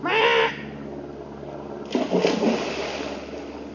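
A boy's short squawk imitating a penguin, followed about two seconds later by a splash as he dives into a swimming pool.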